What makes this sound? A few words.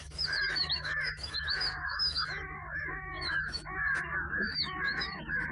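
birds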